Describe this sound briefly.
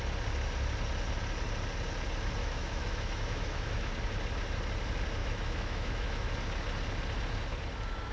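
Heavy diesel dump truck engines idling and running, a deep steady rumble.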